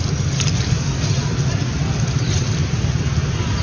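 Steady low outdoor rumble, with a few faint rustles of dry leaves as baby monkeys move over them.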